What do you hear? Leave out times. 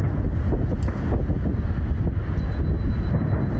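Large fireworks display: a continuous low rumble of many overlapping booms.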